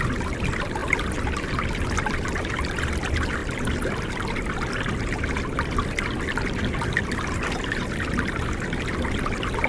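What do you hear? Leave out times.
Running water of a stream, trickling steadily without a break.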